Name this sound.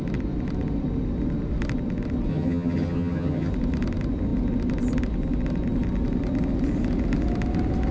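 jet engine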